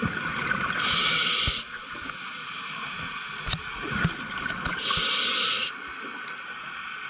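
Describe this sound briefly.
Scuba diver's regulator breathing underwater.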